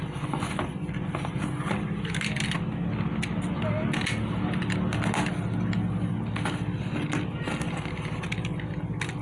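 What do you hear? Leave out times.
Utility knife blade scraping and slicing through packing tape on a cardboard box, with crackling tape and many sharp clicks and taps.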